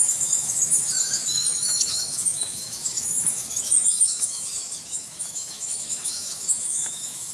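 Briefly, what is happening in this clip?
Bats squeaking and chirping, many high-pitched calls overlapping without a break.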